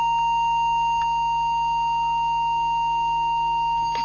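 Audio oscillator's steady, unbroken test tone, fed into the CB radio's microphone input while the deviation preset is trimmed. A couple of faint clicks sound under it.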